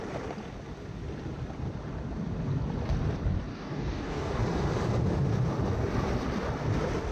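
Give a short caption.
Mediterranean Sea surf: small waves washing in over shallow sand and against rocks, swelling and ebbing.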